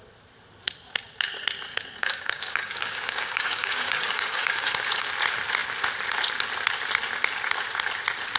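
Audience applause that begins with a few separate claps about half a second in and fills out into steady clapping, with some sharp close claps standing out, until it dies away near the end.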